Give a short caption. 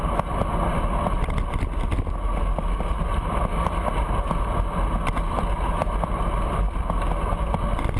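Steady rush and rumble of riding a bicycle through city traffic, heard on a handlebar-mounted camera's microphone, with a few brief knocks.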